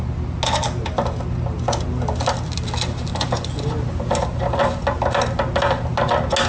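Light metallic clicks and taps of screws and a small metal part being worked by hand against the sheet-metal back of a gas range, as the screws are started into holes that don't line up. The clicks are scattered at first and come quickly in a dense run about four and a half seconds in.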